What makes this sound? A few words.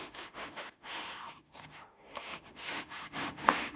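bread knife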